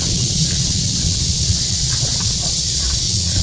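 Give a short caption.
Steady high-pitched drone of a summer insect chorus over a low rumble, with a few faint footsteps.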